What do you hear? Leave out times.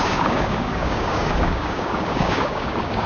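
River current flowing steadily past the angler's position, with wind noise on the microphone.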